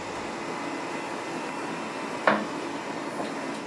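Steady hum of running lab equipment, with a single sharp metallic click about two and a half seconds in as the latch of a shielded Faraday cage door is worked.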